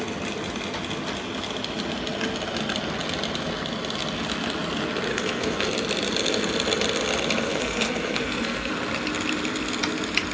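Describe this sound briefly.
HO scale model train running on the layout's track.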